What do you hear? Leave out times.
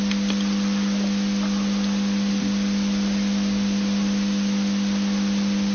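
Steady electrical hum of a transformer under power, with the receiver brought up to line voltage on a variable isolation transformer: one strong low tone with fainter higher tones above it, unchanging throughout.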